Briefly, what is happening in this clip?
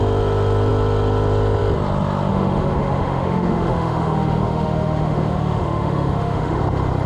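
Coleman 3 hp single-cylinder four-stroke minibike engine, on its stock carburetor, held at full throttle on a top-speed run, its pitch climbing slowly as the bike gains speed.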